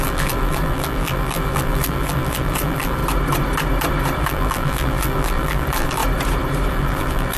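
Tarot deck being shuffled by hand: a quick, irregular run of light card clicks and flicks, about four a second.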